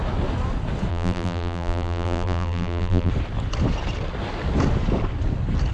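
Wind buffeting the camera's microphone: a steady, deep rumbling noise.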